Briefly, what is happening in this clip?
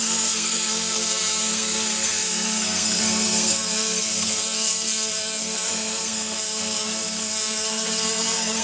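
Brushless motors and propellers of a 3D-printed quadcopter hovering, a steady buzzing whine with a rushing hiss of prop wash, swelling slightly now and then.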